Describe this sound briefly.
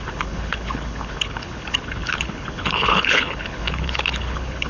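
Dogs eating cooked chicken pieces off a leaf.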